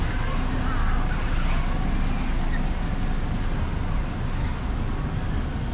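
Street ambience: a steady rumble of road traffic, with indistinct voices in the first couple of seconds and a low steady hum that fades out about halfway.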